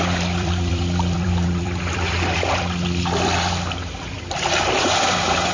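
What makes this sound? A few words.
water splashing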